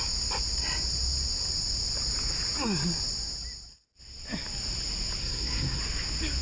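Chorus of insects shrilling steadily at a high, even pitch, cutting out briefly around the middle and then resuming.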